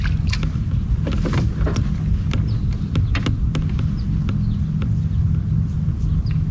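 Wind rumbling steadily on the microphone, with many scattered light clicks and ticks and a few faint high chirps.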